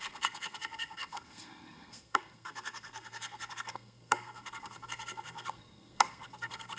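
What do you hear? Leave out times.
A coin scraping the scratch-off coating from a paper lottery scratchcard in rapid back-and-forth strokes. The scratching comes in several runs with short pauses between them, and a few runs begin with a sharper click of the coin's edge.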